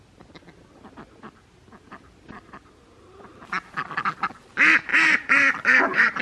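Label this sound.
duck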